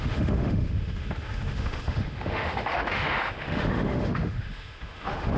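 Wind buffeting the microphone of a camera on a mountain bike riding fast down a loose dirt and gravel trail, with the tyres crunching over stones and the bike rattling over bumps. The noise drops briefly about five seconds in.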